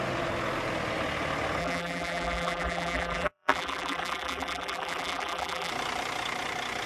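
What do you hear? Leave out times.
Semi truck's Caterpillar C12 inline-six diesel engine idling steadily.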